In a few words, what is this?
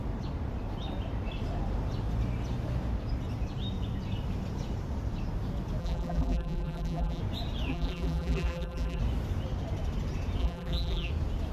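bird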